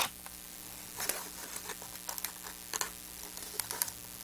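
Cardstock pieces being handled and pressed together by hand: soft rustles and light taps, with two sharp clicks at the very start.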